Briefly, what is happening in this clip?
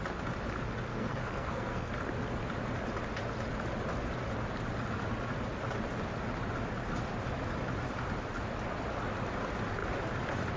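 Steady rain falling, with sharp ticks of drops now and then.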